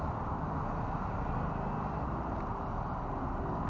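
Steady rumble of a radio-controlled Tamiya Toyota Land Cruiser 40 rolling over pavement, heard through its onboard camera, mixed with street traffic.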